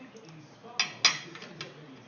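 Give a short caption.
About five sharp clicks and knocks like small hard objects clattering.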